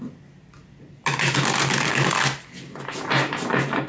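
A tarot deck being riffle-shuffled: a rapid flutter of cards for about a second, starting just over a second in, then a shorter clatter of cards near the end.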